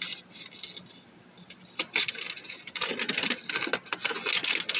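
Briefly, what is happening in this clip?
A small keychain with a metal key and chain is being worked loose by hand, giving light clinks, rattles and crinkles in scattered clusters of clicks.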